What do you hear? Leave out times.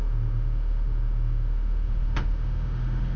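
Motorhome engine heard from inside the cab while the vehicle is driven slowly.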